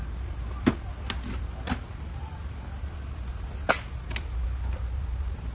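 A handful of short, sharp clicks over a steady low rumble of background noise, the loudest clicks about a second in and about four seconds in.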